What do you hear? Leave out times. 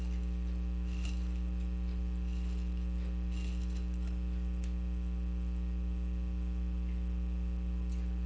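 Steady electrical mains hum with its overtones in the recording.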